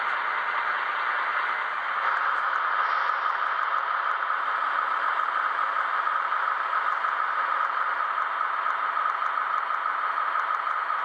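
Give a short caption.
HO-scale model diesel shunter running along the track, its electric motor and gears giving a steady whine.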